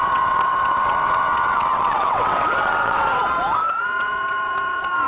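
Audience of teenagers cheering after a dance act, with several long, high-pitched screams held over one another.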